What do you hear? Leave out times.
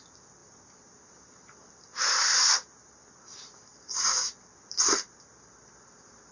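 Yakisoba noodles being slurped: three airy slurps.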